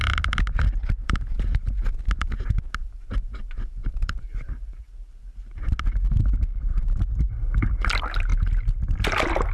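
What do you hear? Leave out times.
Water gurgling and sloshing around a landing net pushed under the surface, heard from underwater, with a heavy low rumble and irregular splashes.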